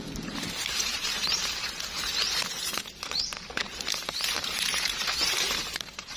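Gloved hands rustling and crackling through dry eucalyptus leaf litter and grass while picking a mushroom from the ground, with many sharp snaps and clicks. In the background a bird repeats a short rising chirp about once a second.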